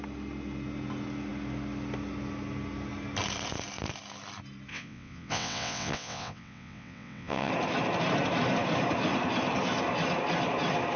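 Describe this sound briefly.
Short bursts of stick arc-welding crackle on a steel propeller-shaft yoke over a steady hum.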